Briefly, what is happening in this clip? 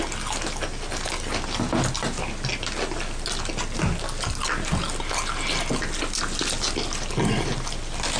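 Eating sounds of two people biting and chewing fried chicken legs: irregular wet mouth clicks and smacks as meat is pulled off the bones.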